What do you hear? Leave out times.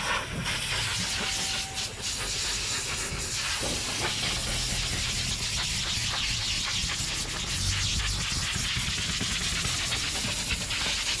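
Pressure washer spraying water.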